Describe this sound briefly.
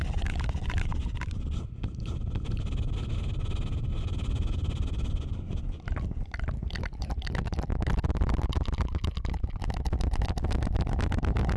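Close-miked ASMR 'helicopter' trigger.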